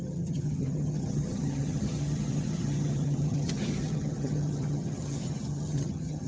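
Car engine and tyre noise heard from inside the cabin while driving slowly, a steady low rumble with a humming tone that eases off about five and a half seconds in.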